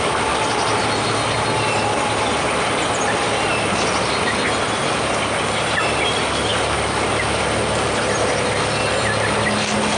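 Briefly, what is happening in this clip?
Steady outdoor background noise with faint, scattered bird chirps and a few small clicks.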